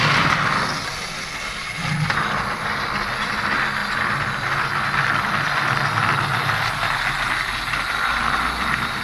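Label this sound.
toy train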